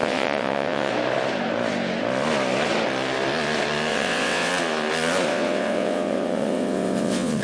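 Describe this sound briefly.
A Honda TRX450R sport quad's single-cylinder four-stroke engine, with a full DASA Racing exhaust, revving up and down again and again.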